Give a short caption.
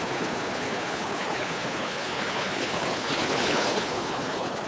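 Small sea waves running up onto a shore.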